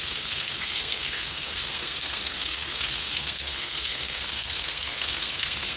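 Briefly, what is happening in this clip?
Steady rain from a rainstorm: an even hiss with many small ticks of individual drops landing.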